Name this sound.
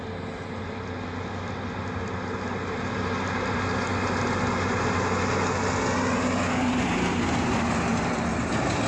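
truck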